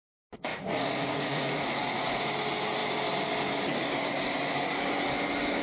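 Electric pressure washer running with a steady motor hum and the hiss of its snow-foam spray, starting abruptly about half a second in.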